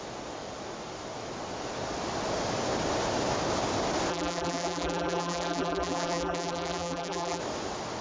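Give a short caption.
A steady rushing noise with no tones or clicks.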